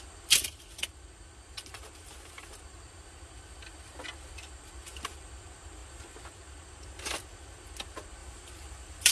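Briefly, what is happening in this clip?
Dry wooden sticks and poles knocking and clattering against each other as they are laid on a pile: a few sharp knocks spread apart.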